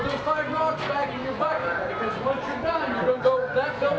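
Mostly speech: a group of children chattering together, with a man's voice among them.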